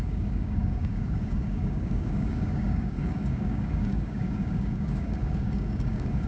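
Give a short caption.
Cabin noise of a Boeing 737-800 on its landing rollout: a loud, steady low rumble of its CFM56 engines and the wheels on the runway, heard from a seat over the wing.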